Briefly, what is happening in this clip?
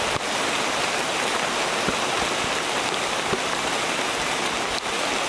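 Steady rain falling on rainforest foliage, an even hiss with no pauses.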